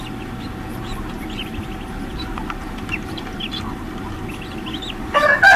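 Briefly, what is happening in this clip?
Newly hatched ducklings peeping in an incubator hatching tray: many short, high cheeps throughout, over a steady hum.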